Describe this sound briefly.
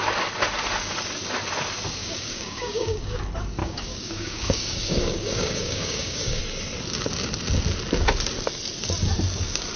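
Beef steak sizzling on a wire grill grate over glowing charcoal, louder in stretches, with scattered sharp clicks.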